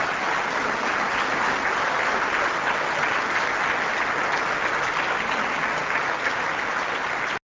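Audience applauding, a steady dense clapping that cuts off abruptly near the end.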